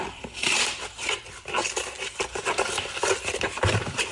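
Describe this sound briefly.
Cardboard shipping box being torn open by hand: irregular ripping, scraping and rustling of cardboard.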